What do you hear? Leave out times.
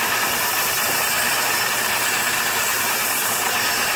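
Delta belt sander running steadily on an 80-grit silicon carbide belt.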